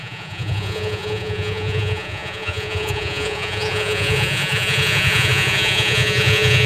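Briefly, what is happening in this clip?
John Deere tractor's diesel engine running under changing load as it drags a rear blade through soil, its note rising and falling.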